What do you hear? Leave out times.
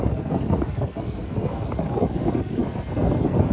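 Wind buffeting the microphone.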